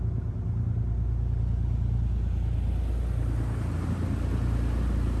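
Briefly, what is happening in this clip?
Sportfishing boat underway: the engines give a steady low drone under the rush of water from the wake and wind over the deck.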